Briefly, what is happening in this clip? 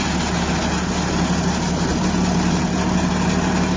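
Powertrac Euro 50 tractor's diesel engine running steadily under load, driving a rotavator through wet paddy mud.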